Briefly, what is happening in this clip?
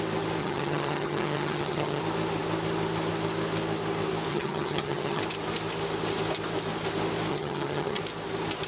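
Tractor engine and the Westa self-loading snow wagon's snow blower running steadily, throwing snow up the chute into the wagon's box: a steady machine drone under a hiss of spraying snow.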